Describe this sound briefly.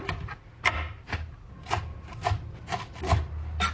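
Knife chopping on a cutting board.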